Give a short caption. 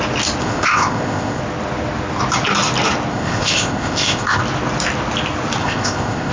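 Paccheri and shellfish in seafood sauce cooking in a steel frying pan over a gas flame, with irregular clinks and scrapes of shells and utensil as the pan is stirred and tossed. A faint steady hum runs underneath.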